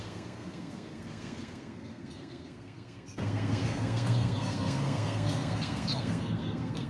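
A flock of goslings and ducklings peeping in short, high, falling chirps that grow busier about halfway through, over a steady low hum that also gets louder at that point.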